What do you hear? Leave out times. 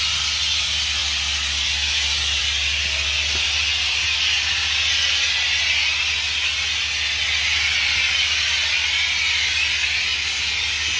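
Pressure washer lance spraying diluted sodium hypochlorite onto stone paving: a steady hiss of spray.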